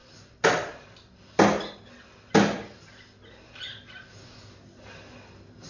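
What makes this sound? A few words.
knock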